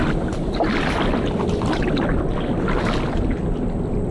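Kayak paddle strokes: the blade dipping and splashing in the water, several splashes and drips over a steady low hiss of moving water.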